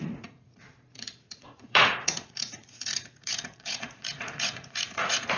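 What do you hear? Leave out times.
Ratchet wrench clicking in quick runs of strokes as it turns the bolts at the back of an electric miter saw, loosening them.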